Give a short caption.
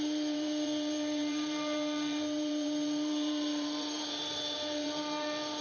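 CNC router spindle running steadily while its cutter mills grooves into a wooden door panel: a constant whine with a strong steady tone, over the hiss of the bit cutting wood.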